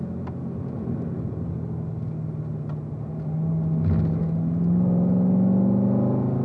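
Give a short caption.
Corvette V8 heard from inside the cabin, pulling in fourth gear at low revs.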